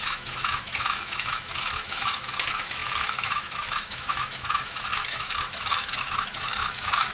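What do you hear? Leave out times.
Lego Technic Great Ball Contraption module running on one motor: plastic gears and mechanisms clicking while small balls rattle and clatter through them.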